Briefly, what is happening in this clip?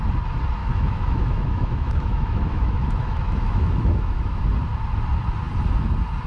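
Wind buffeting the microphone of a bike-mounted action camera, with road and tyre noise from a road bicycle riding at speed. The rumble is steady, with a constant hum underneath.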